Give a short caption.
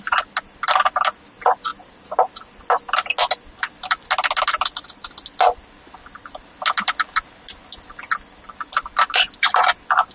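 Irregular light clicks, knocks and rattles of a Makita angle grinder's plastic body, aluminium gear housing and small steel screws being fitted together by hand. The sounds include a screwdriver working screws into the gear housing.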